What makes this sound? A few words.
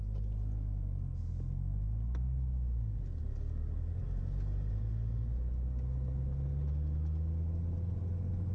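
car engine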